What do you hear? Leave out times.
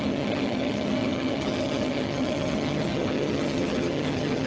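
Small bench metal lathe running steadily while facing a part, a steady mechanical hum, with its cross slide fed by a cordless drill turning the handwheel.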